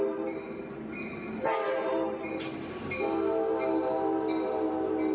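Air horn of an Amtrak California F59PHI diesel locomotive sounding a chord in long blasts. One blast is under way at the start; a fresh one starts sharply about one and a half seconds in, and another just after three seconds runs on to the end.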